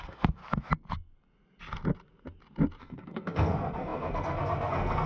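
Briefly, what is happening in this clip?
A few sharp clicks and knocks.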